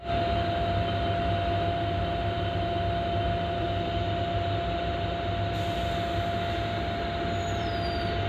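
HGMU-30 diesel-electric locomotive idling, heard inside its cab: a steady low hum with a constant high whine over it.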